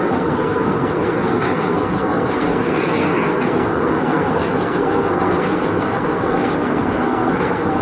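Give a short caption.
Colour pencil scratching on paper in quick back-and-forth shading strokes, faint over a steady hiss.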